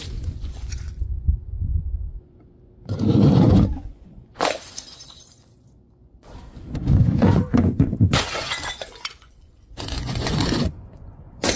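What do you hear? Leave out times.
A series of things dropped from height onto concrete paving tiles: about half a dozen separate impacts, including paint-filled balloons bursting with wet splats.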